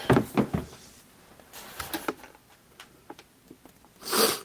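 Air Jordan 11 sneakers being handled and set on a cardboard shoebox: a few light knocks and taps about half a second in, small ticks around two seconds in, then a short rustling scrape near the end.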